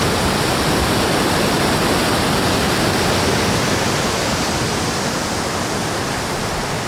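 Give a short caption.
Water rushing over a small rocky waterfall and river cascade.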